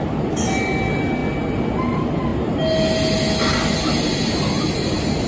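JR Kyushu 817 series electric train uncoupled from its partner unit and starting to pull away: a steady low hum, with an air hiss that starts about half a second in and grows louder about two and a half seconds in, and a few brief high-pitched wheel squeals.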